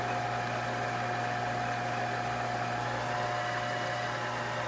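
Monarch 10EE lathe running steadily under power, its spindle drive, belts and gear train giving an even hum with a constant tone over it, which sounds pretty good.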